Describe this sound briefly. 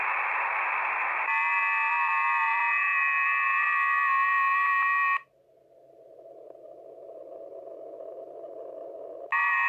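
Shortwave radio hiss from a smartphone SDR receiver in lower-sideband mode on the 40-metre amateur band: a steady rush of band noise.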